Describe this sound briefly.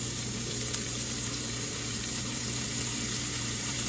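Bacon strips sizzling in a dry pan, cooking in their own fat with no oil added.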